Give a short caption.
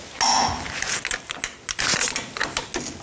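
Click-type torque wrench tightening brake caliper bracket bolts to 221 foot-pounds.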